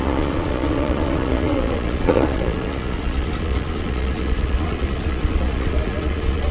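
Merseyrail electric multiple-unit train standing at the platform, its onboard equipment humming steadily. A steady humming tone stops about one and a half seconds in, followed by a short clunk, then the lower hum carries on.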